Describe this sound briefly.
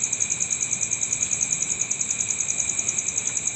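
Insects trilling steadily at a high pitch in a fast, even pulse.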